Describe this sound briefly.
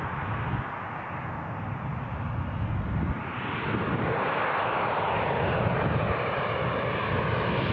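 Boeing 737-900ER's CFM56-7B turbofans on final approach, passing low directly overhead.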